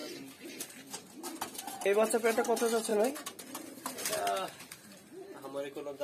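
Giribaz domestic pigeons cooing, a low warbling coo, with a louder stretch of a man's voice from about two seconds in.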